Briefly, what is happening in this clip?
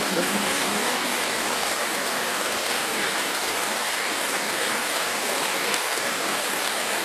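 Steady rush of flowing stream water, an even hiss with no separate events.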